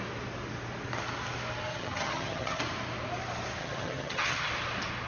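Ice hockey arena sound during play: skates scraping on the ice and scattered sharp clacks of sticks and puck, with one louder crack about three-quarters of the way through. A steady low hum and faint spectator voices lie underneath.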